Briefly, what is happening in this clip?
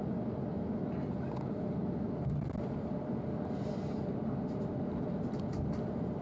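Cabin noise inside an Airbus A350-900 taxiing: a steady rumble of the Rolls-Royce Trent XWB engines at taxi power with a constant hum.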